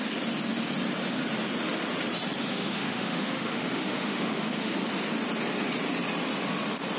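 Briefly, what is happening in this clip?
Steady road-traffic noise from cars and motorcycles passing.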